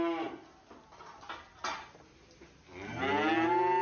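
Cattle mooing: a call that ends about half a second in, then a second, louder moo about three seconds in that lasts nearly two seconds.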